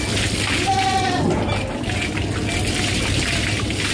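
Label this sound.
goat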